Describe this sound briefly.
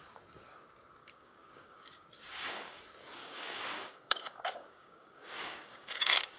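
Crinkling of a paper bag and small clicks and scrapes of camp cooking gear being handled, with quiet gaps between.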